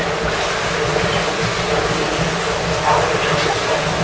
Sound effects > Natural elements and explosions
Water flowing in an Urban Stormwater drain. Moderate flow from the overflow of a Urban wetland pond.